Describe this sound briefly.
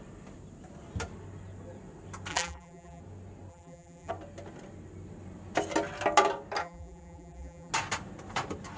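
Plastic refrigerator interior panels being pried loose and handled: scattered clicks and knocks.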